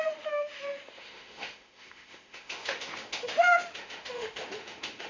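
A dog whining in short, high, slightly falling whines, over the rustle and clicks of a padded snowsuit being handled.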